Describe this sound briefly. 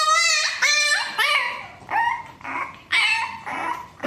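French bulldog puppy yipping and whining in a string of short, high, wavering calls.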